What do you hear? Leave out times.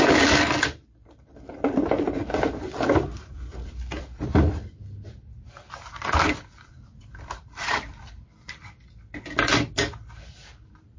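Cardboard packaging being handled and rummaged through, with loose metal staple strips clicking and clattering as they drop onto the table.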